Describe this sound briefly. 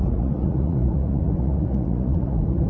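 Steady rumble of a jet airliner's cabin noise in flight, the turbofan engines and airflow heard from inside the cabin by the window.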